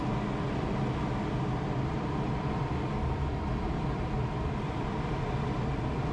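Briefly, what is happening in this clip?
Steady rush of airflow over a sailplane's canopy in flight, a constant loud noise with a faint steady hum in it.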